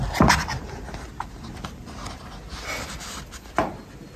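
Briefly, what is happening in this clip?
Small handling noises in a quiet room.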